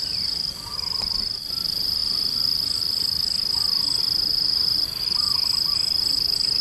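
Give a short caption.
Insects trilling: one steady, high-pitched drone that never stops.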